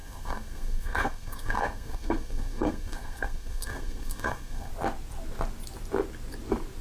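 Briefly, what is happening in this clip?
Close-up biting and chewing of a piece of 'Anonim' edible clay: repeated crisp crunches and small crackles as it breaks up between the teeth.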